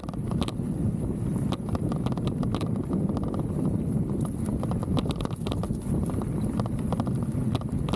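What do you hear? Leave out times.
Mountain bike riding over a dirt track, heard from a handlebar-mounted action camera: steady low wind and tyre noise, with a dense run of clicks and knocks from the camera rattling in its loose mount.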